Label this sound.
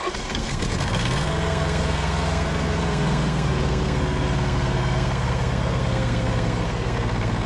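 excavator engine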